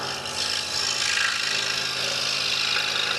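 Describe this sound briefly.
DeWalt scroll saw running, its reciprocating blade cutting through thin wood puzzle stock, with the cutting hiss rising and falling as the piece is steered through small relief cuts.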